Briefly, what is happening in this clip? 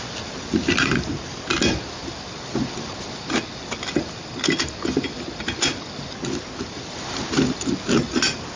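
Steel gears and clutch parts of a 1950s GM Eaton limited-slip differential clicking and clinking against the carrier as they are worked into place by hand. The clicks come irregularly, with a few sharper knocks spread through.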